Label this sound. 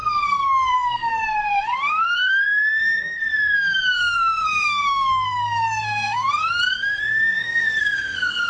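siren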